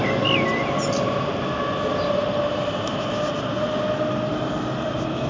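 Berlin S-Bahn class 480 electric train pulling away: a steady electric whine from its traction motors, creeping slightly up in pitch, over the rumble of wheels on rails. It fades a little as the train moves off.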